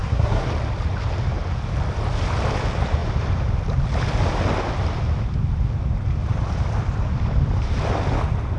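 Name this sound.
ocean waves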